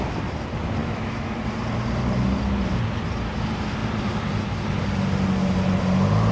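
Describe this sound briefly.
Steady low engine rumble with a running outdoor background.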